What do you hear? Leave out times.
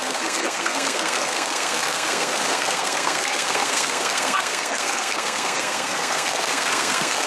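Steady rush of a flowing river's water, an even noise that holds at one level throughout.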